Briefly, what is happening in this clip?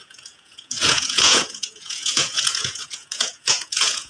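Packing tape being ripped off a plastic-wrapped parcel in a series of loud tearing bursts.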